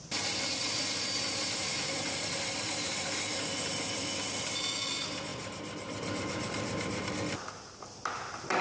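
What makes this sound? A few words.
bandsaw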